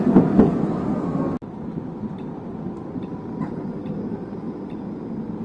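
Tram passing close by, a loud low rumble of its running gear with a few knocks from the wheels on the track. About one and a half seconds in, this gives way to quieter steady street background as another tram approaches slowly from a distance.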